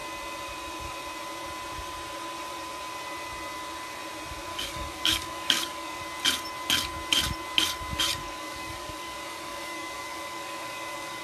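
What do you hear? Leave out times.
Steady motor hum with a thin high whine throughout.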